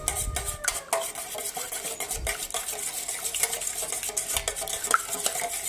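A small wire whisk beating eggs and milk in a stainless steel bowl by hand, its wires clicking and scraping rapidly against the metal.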